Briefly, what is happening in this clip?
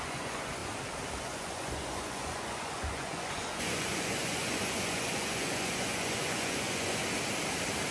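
Rushing river water and cascades, a steady rush that changes loudness in sudden steps.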